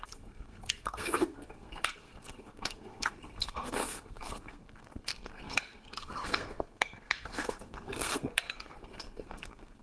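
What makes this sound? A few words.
eating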